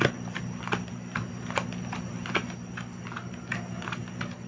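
Playing cards being dealt face up one at a time from the deck onto a cloth close-up mat, each card giving a short click, about two a second at an uneven pace.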